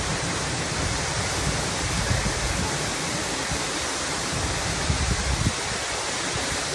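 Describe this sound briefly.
Waterfall pouring into a rocky pool: a steady, dense rush of falling water.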